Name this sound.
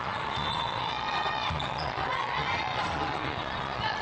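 referee whistle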